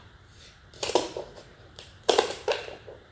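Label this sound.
crab shell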